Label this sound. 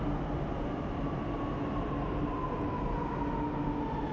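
metro train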